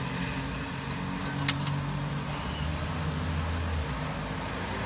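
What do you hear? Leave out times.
Car cabin noise: a steady low engine hum with a little road rumble.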